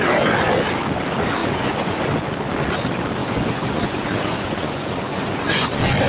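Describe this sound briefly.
Sea surf breaking and washing up a pebble beach.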